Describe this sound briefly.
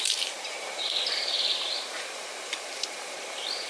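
Birds chirping in short clusters of calls over a steady, thin, high insect drone, with scattered small clicks.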